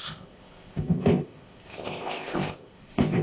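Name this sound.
ladle pouring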